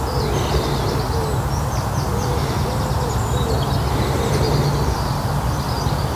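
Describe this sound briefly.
Birds calling.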